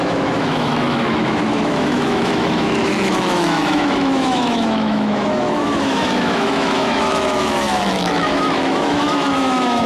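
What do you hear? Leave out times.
Race cars passing at speed one after another, each engine note falling in pitch as the car goes by, with no break in the stream of cars.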